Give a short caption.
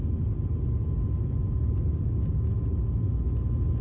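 Cabin noise of a COMAC C919 taking off, its CFM LEAP-1C turbofans at take-off thrust: a loud, steady low rumble with a steady high whine on top.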